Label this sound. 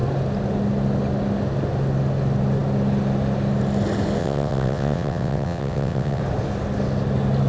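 ship engine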